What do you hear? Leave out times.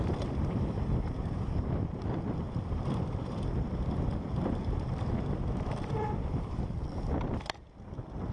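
Wind buffeting a helmet-mounted GoPro's microphone over the rumble and rattle of a Specialized Status 160 mountain bike riding fast down a rocky downhill trail.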